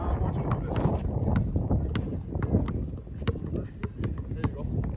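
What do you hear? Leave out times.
A basketball dribbled hard on brick paving: a quick, uneven run of bounces. Faint voices sound under the bounces.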